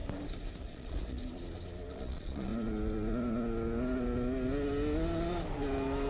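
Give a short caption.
2015 Kawasaki KX85 two-stroke dirt bike engine revving hard as it is ridden through the gears, under heavy wind rumble on the handlebar camera's microphone.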